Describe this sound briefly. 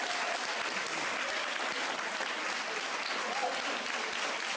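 A hall full of schoolchildren and staff applauding, steady and sustained.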